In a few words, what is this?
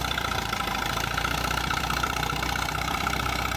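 bulldozer engine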